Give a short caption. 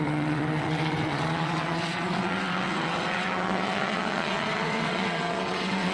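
A field of race car engines running together on an oval track, their pitch rising and falling in repeated swells as the cars accelerate and lift around the laps.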